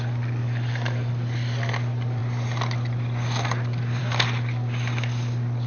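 A steady low electrical hum, with faint short scraping swishes about once a second.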